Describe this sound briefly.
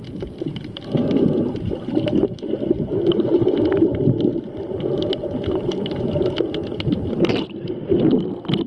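Muffled underwater water noise heard through a submerged camera: churning, gurgling water and bubbles moving around the camera, with scattered sharp clicks.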